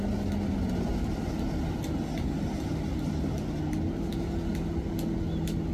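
Motorboat engines running, a steady low drone whose pitch drops about half a second in, with sharp ticks coming more often toward the end.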